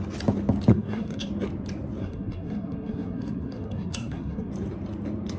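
Chewing and crunching of crispy cereal-coated fried chicken: a steady run of small crisp crunches and clicks from the mouth.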